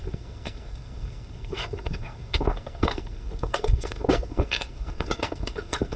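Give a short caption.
Hand work on a motorcycle front wheel as the old tire is pried off its rim: irregular knocks, clicks and scrapes of tools and rubber against the wheel.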